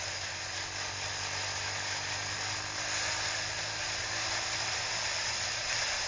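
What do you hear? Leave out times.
Steady rush of wind buffeting a helmet-mounted camera on a moving motorcycle, with the bike's engine running faintly underneath.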